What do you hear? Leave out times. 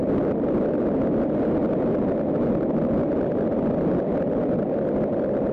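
Motorcycle engine running steadily while riding, its drone shifting a little in pitch, mixed with wind and road noise.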